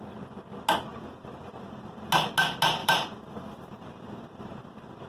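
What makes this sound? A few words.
hammer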